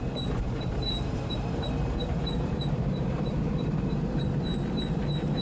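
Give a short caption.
Air-cooled flat-four engine of a 1977 Volkswagen campervan running under way, heard from inside the cabin as a steady low drone with road noise, its pitch rising and falling a little with speed.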